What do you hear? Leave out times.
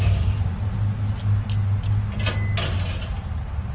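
A metal spatula scraping and clicking against a grill grate and a glass mixing bowl as roasted peppers are scooped into the bowl.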